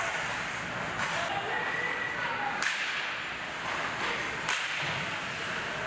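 Ice hockey play: skates scraping the ice and sharp cracks of sticks on the puck and against the boards, four of them, the sharpest about two and a half seconds in, over steady rink noise.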